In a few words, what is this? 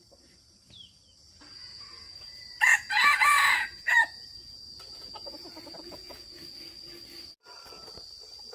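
rooster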